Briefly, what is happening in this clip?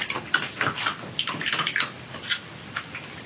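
Silver fox chewing a small dried treat.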